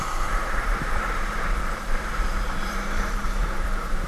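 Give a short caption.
Wind buffeting the microphone of a camera moving along a road, a low uneven rumble with a steady hiss over it.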